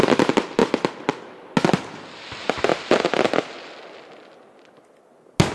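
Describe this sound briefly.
Aerial firework shells bursting overhead.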